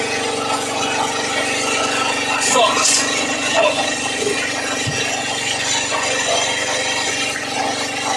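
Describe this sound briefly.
A boat's engine hums steadily throughout.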